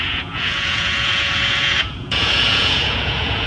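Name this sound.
caulking gun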